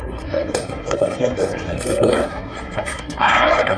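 Gulping and slurping galbitang broth with rice, drunk straight from the bowl, with a louder slurp near the end.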